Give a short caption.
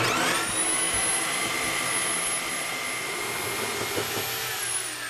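Electric grain mill milling malt. First a steady grinding hiss with a low hum.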